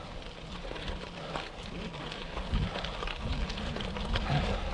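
Gravel bike tyres rolling over loose gravel, a steady crunching crackle of many small stone clicks.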